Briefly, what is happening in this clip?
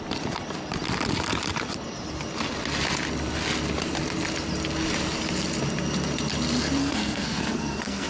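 Plastic food packet crinkling and crackling as it is handled and opened and oats are poured into a steel pot on a butane camping stove, over a steady low rumble.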